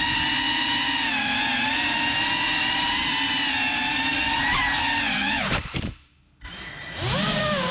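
Small quadcopter drone's electric motors and propellers whining steadily at high pitch. About six seconds in the motors cut out briefly, then spin back up with the pitch rising.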